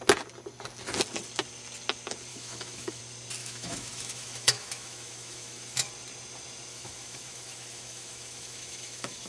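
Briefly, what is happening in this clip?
Foam sheet being pushed and handled on a wooden work surface.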